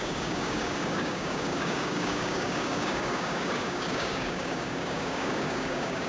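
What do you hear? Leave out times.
Metro-North commuter train running past: a steady rumble of wheels on rail with a motor hum.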